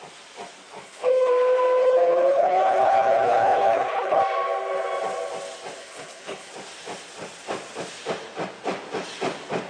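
Steam locomotive whistle blown once for about three seconds, a chord of several tones that rises slightly in pitch as it opens fully, then dies away. The locomotive's exhaust chuffs run in a steady beat that quickens from about two to three a second as the train gets under way.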